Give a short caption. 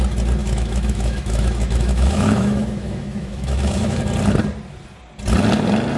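Supercharged LS V8 of a donk convertible idling steadily.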